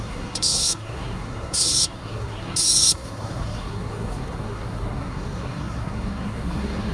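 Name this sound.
cicada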